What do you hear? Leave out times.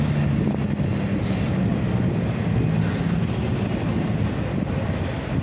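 Norfolk Southern double-stack intermodal freight train rolling past, a steady rumble and rattle of the cars on the rails.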